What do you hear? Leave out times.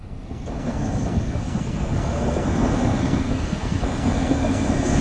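A passenger train running past a level crossing.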